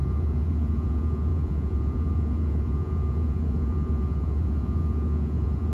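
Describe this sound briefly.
Steady cabin noise of a Bombardier CRJ-900 jet in flight, heard inside the cabin: a loud, deep, unbroken rumble of airflow and the rear-mounted turbofan engines, with a faint hum over it.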